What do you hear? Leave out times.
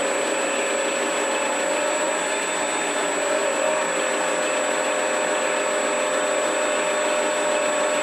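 A sound module in an RC model Yak-12 plays a simulated aircraft engine running steadily through its small speaker, a steady droning note.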